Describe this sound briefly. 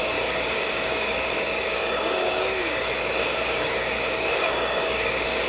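Handheld hair dryer running continuously: a loud rush of air with a steady whine.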